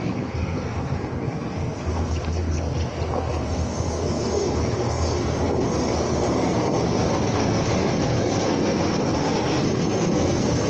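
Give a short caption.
Korail ITX-Saemaeul electric multiple unit passing through the station without stopping.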